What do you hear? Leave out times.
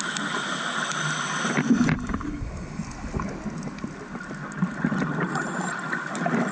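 Underwater sound heard through a camera housing: a scuba diver's regulator breathing, with rumbling bubbles from the exhales and scattered sharp clicks.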